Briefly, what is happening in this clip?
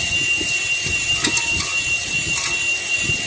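Power-driven three-stone cylinder hone spinning in a cylinder bore of a Chevrolet 454 big-block V8 block as it is stroked quickly in and out.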